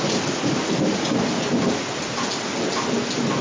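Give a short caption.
Heavy thunderstorm: steady downpour of rain, with rolls of thunder rumbling through it several times.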